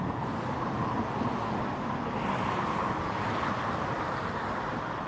Sound effects > Vehicles
cars passing5
Multiple cars driving on a busy wet asphalt road, 10 to 20 meters away. Recorded in an urban setting in a near-zero temperature, using the default device microphone of a Samsung Galaxy S20+.